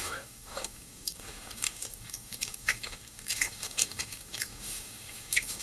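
A person chewing a mouthful of noodles and hot dog, heard as soft, irregular small clicks of the mouth, a few of them louder.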